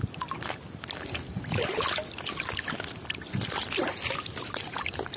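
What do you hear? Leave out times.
Water sloshing and dripping around a fishing net being handled at the water's surface, with many small splashes and clicks.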